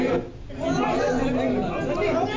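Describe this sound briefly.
Indistinct chatter of a crowd of people talking over one another.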